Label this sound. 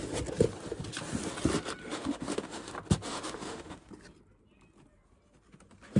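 paper packing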